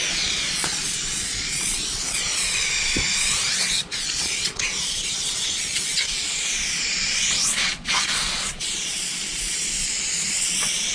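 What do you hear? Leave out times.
Aerosol spray-paint can hissing in long continuous strokes, its tone sweeping as the nozzle moves along the wall, with a few short breaks between strokes. It opens with a few knocks as a can is taken from a box of spray cans.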